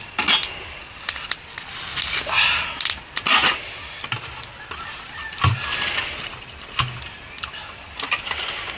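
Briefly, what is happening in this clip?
Irregular clinks, knocks and rustling of camping gear being packed into a woven bamboo basket: a metal pot, plastic bottles and a knife knocking together and against the basket.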